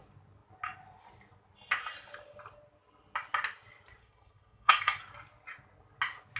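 Two metal spoons scraping and clinking against a glass baking dish while tossing cubed raw fruit. The short, uneven strokes come roughly once or twice a second.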